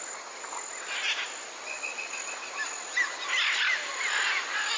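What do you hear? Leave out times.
Songbirds singing and calling.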